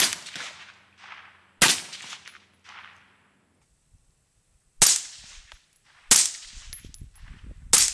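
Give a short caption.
Ruger SR556 takedown rifle firing 5.56 rounds, fifteen shots in three strings of five.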